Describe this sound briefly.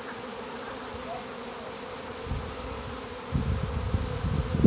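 Honeybee swarm humming steadily as it clusters in a tree.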